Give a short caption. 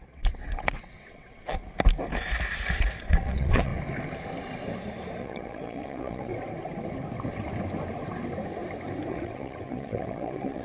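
Muffled underwater noise picked up through a GoPro's waterproof housing: a steady low rushing with slow swells.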